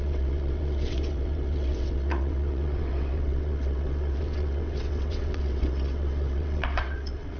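A few light metallic clinks and taps from metal chips and tooling being handled at a stopped metal lathe, the sharpest near the end, over a steady low hum.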